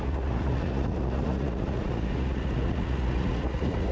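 Loud, steady rumbling noise of a vehicle driving along a road.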